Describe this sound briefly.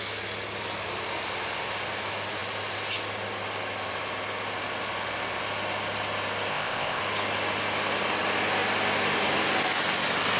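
Heavy diesel trucks, among them Hino trucks, climbing a hill slowly with their engines running under load. Their tyres hiss on the wet road, the hiss swelling and fading as trucks pass.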